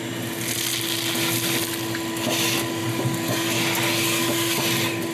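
Shop vac running with a steady hum, sucking ash and pellet dust out of a pellet grill's fire pot so the igniter rod is not buried. The rush of air swells and fades as the nozzle moves, with a few sharp ticks as bits of debris rattle up the hose.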